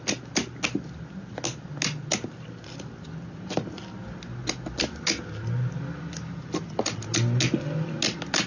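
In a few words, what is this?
slime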